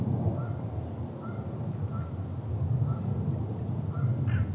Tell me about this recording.
There is an awful lot going on with the waterfowl of the lake this spring; in this recording you can hear ducks quacking and a very territorial swan grunting and hissing (he is waiting for the eggs of himself and his mate to hatch). Keen little gangs of male ducks can also be heard, their quacks are a bit raspier than the female's... and the huffing, gaspy noise is an Egyptian goose who is guarding two goslings and his female mate. Canada geese can be heard honking in the background. There are aeroplanes above, it is very rare to get any recordings in Reading without them, and a little wind because it was quite a windy day... but I'm hopeful you'll enjoy this sonic glimpse of the lake and its residents, who are all very busy making or waiting for babies. There is also a pheasant that honks part way through the recording, and you can hear the tiny little cheep-cheeps of the goslings, and the snipping sound of their parents' chewing the grass by the lake.